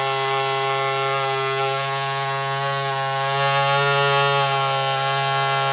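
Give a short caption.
Handheld electric scalp massager buzzing steadily as it is moved over the head.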